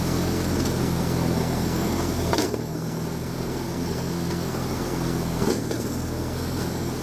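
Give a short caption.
Lawn tractor's 18-horsepower twin-cylinder engine running steadily with the mower blades engaged, cutting through weeds and brush. A few short knocks come through, with the engine note dipping slightly after them.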